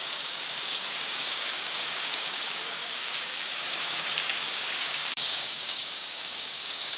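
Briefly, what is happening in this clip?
Heavy rain falling steadily, splashing on paving and roofs as a dense, even hiss.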